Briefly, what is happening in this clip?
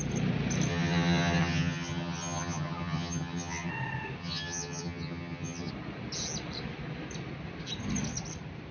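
Blue-crowned hanging parrot (serindit) chattering.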